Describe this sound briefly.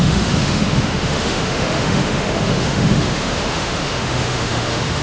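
Heavy rain falling in a thunderstorm, heard from inside a moving vehicle, as a steady hiss over a low, even engine hum.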